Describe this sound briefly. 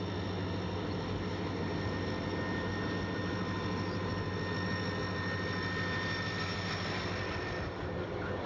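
Diesel-electric freight locomotive running as it approaches and passes beneath.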